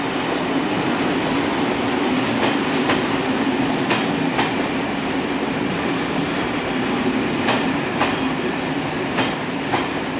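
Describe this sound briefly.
SNCF Corail passenger coaches rolling past, a steady rumble of wheels on rail with paired clicks as each bogie's wheelsets cross rail joints.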